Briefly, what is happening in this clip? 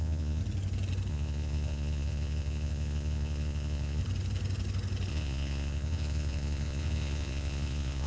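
ATV engine running under changing throttle.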